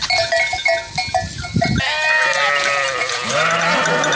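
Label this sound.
sheep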